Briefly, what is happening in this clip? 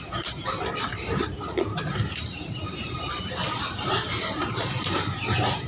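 A person eating with bare hands: quiet chewing and mouth sounds, with scattered short clicks and taps as the food is picked apart.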